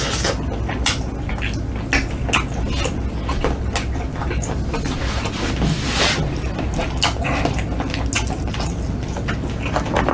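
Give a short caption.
Close-miked chewing of smoked chicken: wet mouth clicks and lip smacks at an irregular pace.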